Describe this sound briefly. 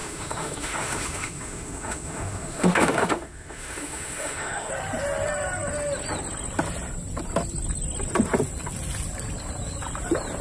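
Wood knocking on a wooden canoe hull, with water splashing as a fishing net is hauled aboard by hand.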